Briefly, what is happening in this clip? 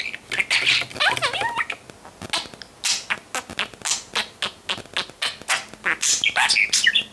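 Pet budgerigars chattering: soft warbling chirps mixed with many short, sharp clicks at an uneven pace.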